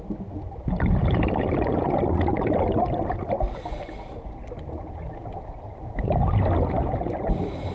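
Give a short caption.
Scuba regulator breathing underwater.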